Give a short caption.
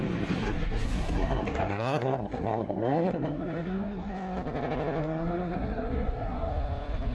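Rally car engine at full throttle on a gravel stage, its revs swooping up and down several times through quick gear changes and lifts.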